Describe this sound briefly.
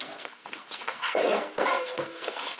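Sheet steel clanking and rattling as a heavy 18-gauge panel is slid and set into a manual sheet-metal brake.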